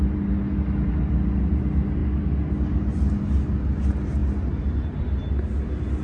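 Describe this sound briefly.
Steady low mechanical rumble with a constant droning hum, with a few faint ticks.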